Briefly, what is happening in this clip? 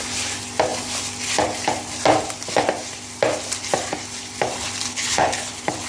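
Gloved hand creaming soft margarine and sugar in a mixing bowl: a wet squishing and rustle of the plastic glove, broken by short sharp squelches as the mixture is pressed and slapped.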